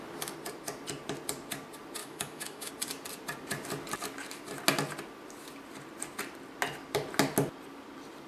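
Small plastic spoon clicking and scraping against a plastic tray while stirring powder and water into a stiff candy dough: a quick, uneven run of light clicks that stops about seven and a half seconds in.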